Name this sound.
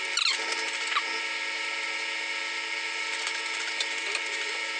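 kitchen handling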